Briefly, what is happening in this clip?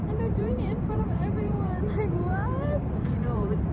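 Steady low rumble of a vehicle's cabin in motion, with indistinct voices over it.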